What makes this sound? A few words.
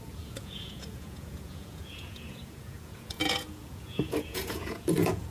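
clicks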